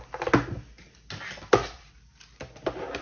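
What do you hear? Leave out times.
Plastic clicks and knocks of a Yealink T41S desk phone being handled as its stand is fitted onto the back.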